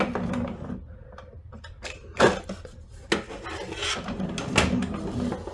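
Hands working inside the front of an Epson EcoTank ET-8550 printer: scattered plastic clicks and knocks with rubbing, as a missed piece of protective packing foam is pulled out.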